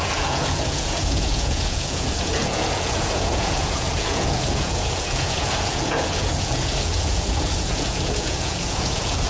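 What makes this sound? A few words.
rain and train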